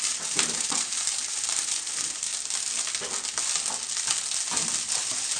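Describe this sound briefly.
Egg fried rice sizzling in a nonstick frying pan while a spatula stirs and turns it, scraping and tapping against the pan.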